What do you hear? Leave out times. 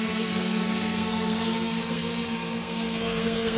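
Brushless motors and propellers of a 3D-printed quadcopter hovering, a steady buzzing whine with a rushing hiss of prop wash, swelling slightly now and then.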